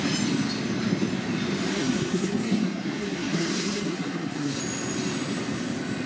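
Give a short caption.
A CSX freight train of double-stack intermodal container cars rolling steadily past: a continuous rumble of wheels on rail, with a few brief high-pitched wheel squeals.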